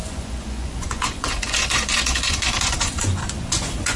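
A quick, irregular run of light clicks and taps from hands working with a small precision screwdriver on an opened laptop's plastic chassis. It starts about a second in.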